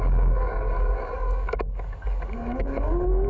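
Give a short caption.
The small engine of a motorbike running under way.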